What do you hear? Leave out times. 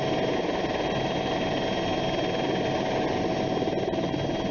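Steady helicopter cabin noise in flight, heard from inside.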